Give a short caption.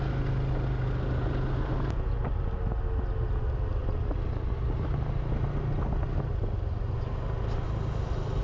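A vehicle's engine running steadily while on the move, with wind rumbling on the microphone.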